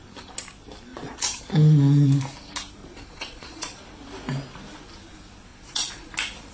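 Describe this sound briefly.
Close-up eating sounds: irregular sharp clicks and snaps of chewing and of crab shell being picked apart.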